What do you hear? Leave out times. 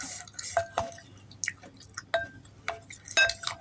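Close-miked mouth sounds of a person eating soupy instant noodles with vegetables.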